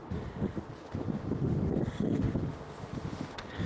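Footsteps and rustling through low shrubs, uneven and irregular, with the loudest stretch about two seconds in, while wind buffets the microphone.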